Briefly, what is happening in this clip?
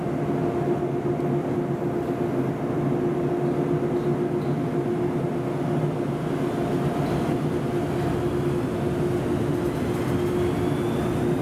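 JR 485-series 'Yū' joyful train pulling out and running past, a steady hum from its underfloor equipment over the rumble of the wheels.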